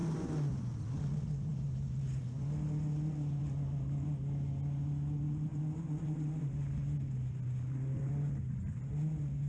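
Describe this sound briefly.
Off-road race buggy's engine heard from on board, running hard at a steady high pitch over wind and road noise.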